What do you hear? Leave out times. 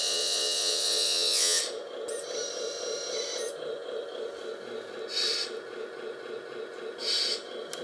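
Hydraulic pump of an RC hook-lift truck and crane model running steadily with a pulsing hum.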